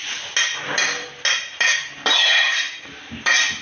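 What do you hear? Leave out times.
A cooking utensil scraping and knocking against a wok as sauce is scooped out of it.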